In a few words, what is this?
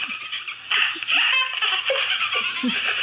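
baby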